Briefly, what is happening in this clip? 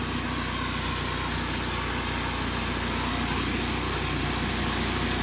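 Gas engine of a portable board-sawing machine running steadily as boards are fed through and cut, its note shifting a couple of times as the load on the saw changes.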